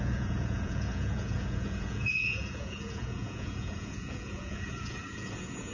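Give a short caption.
Narrow-gauge diesel locomotive's engine hum fading as it pulls away, giving way to the steady rumble of passenger coaches rolling past on the rails.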